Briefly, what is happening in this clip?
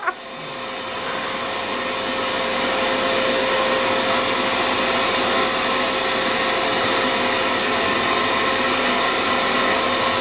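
Vacuum cleaner running on its lowest setting, its hose nozzle drawn through a long-haired cat's fur.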